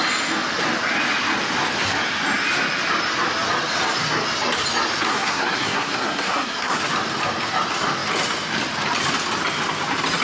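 Small children's ride train with its little wagons rolling close by in a large echoing hall: a steady rattling and clattering of the cars, with many small clicks.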